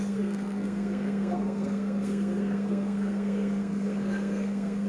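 A steady low hum at one constant pitch.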